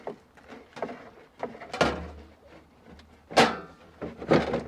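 Sheet-metal cover of a Chinese diesel heater being slid and pressed into place by hand: light scraping, then three sharp knocks as it seats.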